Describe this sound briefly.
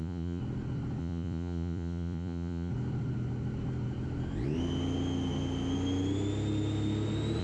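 Supercharged Sea-Doo RXP-X race jet ski engine heard from on board, running steadily.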